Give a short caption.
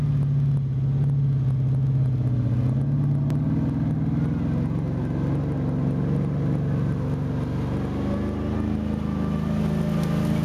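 Alvis Stalwart 6x6 amphibious truck's Rolls-Royce B81 straight-eight petrol engine running steadily.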